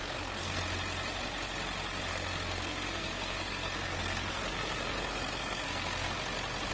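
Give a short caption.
Ford F-450 Super Duty's 7.3-litre Power Stroke turbo-diesel V8 idling steadily.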